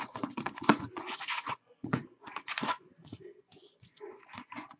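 A cardboard trading-card box being torn open, with a dense run of tearing and scratching over the first two seconds. Then scattered rustles and light knocks as the foil card packs are slid out and handled.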